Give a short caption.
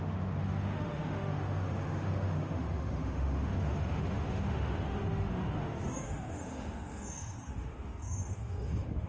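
Garbage truck diesel engines running and driving by, the engine note rising and falling as a truck moves off, with a few brief clicks and hisses.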